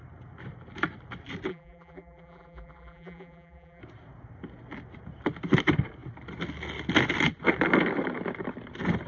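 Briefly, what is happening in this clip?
Cardboard box being torn and rustled by a husky digging its kibble out: irregular cracking, crinkling and tearing of cardboard, with kibble rattling inside.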